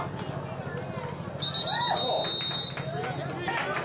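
A referee's whistle blown once, a steady high-pitched blast lasting a little over a second, over spectators talking and shouting.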